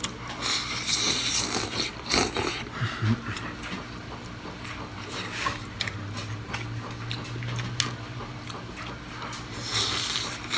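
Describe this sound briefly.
Close-up eating sounds: wet chewing and bites of a soft cheese-filled tortilla.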